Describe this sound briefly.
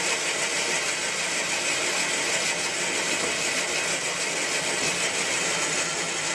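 Bandsaw running and ripping a wooden board lengthways, a loud, steady sawing noise throughout.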